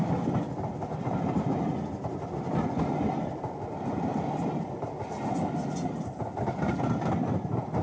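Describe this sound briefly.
A passenger train passing.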